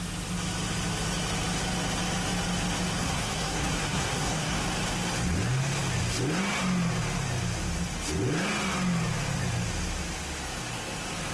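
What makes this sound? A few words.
car engine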